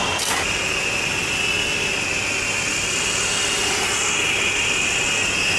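Homemade remote-control helicopter's small electric motor and rotor running, a steady high-pitched whine with airy rush. A sharp click about half a second in.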